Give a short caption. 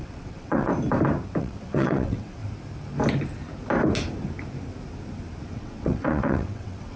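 A fork tapping and scraping against a small ceramic sauce dish as a dumpling is dipped. There are about eight soft, scattered knocks.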